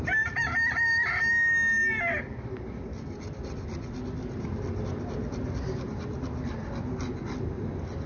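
A rooster crowing once, about two seconds long: a few short broken notes, then one long held note that drops away at the end. After it, a steady background with faint scraping as a fish is scaled by knife.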